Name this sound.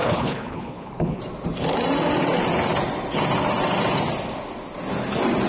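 impact wrench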